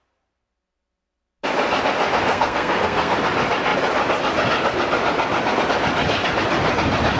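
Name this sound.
train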